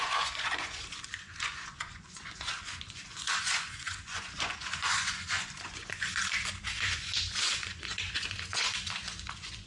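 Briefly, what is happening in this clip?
Packaging wrap crinkling and tearing as new engine balance shaft bearings are cut and unwrapped from it.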